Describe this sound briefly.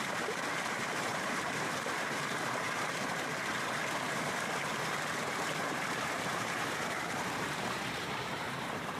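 Steady rushing hiss of underwater ambience, water noise heard through a submerged camera.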